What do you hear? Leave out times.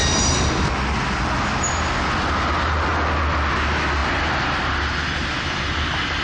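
Wagons of a shunting train rolling slowly along the track, with a steady rumble and clatter of wheels on rail over the low drone of a T44 diesel shunting locomotive.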